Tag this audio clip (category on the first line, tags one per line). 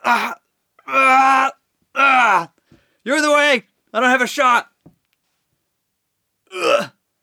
Sound effects > Human sounds and actions
hit
henchman
male
goon
vocal
voice
fighting
groan
fight
combat